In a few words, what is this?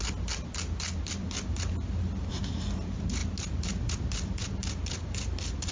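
toothbrush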